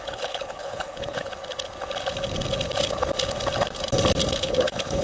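Hurricane wind and rain heard from inside a vehicle over a steady mechanical hum. The wind swells louder about two and a half seconds in, with scattered sharp taps on the body and glass.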